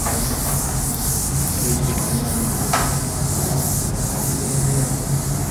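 Steady hiss over a low hum, with a few faint ticks.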